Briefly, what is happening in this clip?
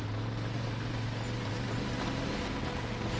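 Yamaha Ténéré 700 parallel-twin motorcycle engine running at a steady pitch while riding.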